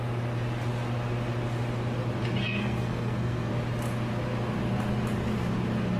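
A cat gives one short, high-pitched meow about two and a half seconds in, over a steady low hum.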